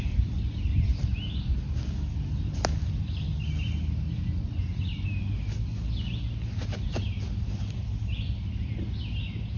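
Small birds chirping over and over, short high rising chirps about once a second, over a steady low rumble of wind on the microphone. A few sharp clicks stand out above it.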